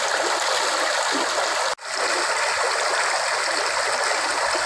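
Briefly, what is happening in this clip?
Shallow rocky stream running steadily.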